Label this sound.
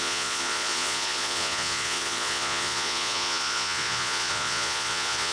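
angle grinder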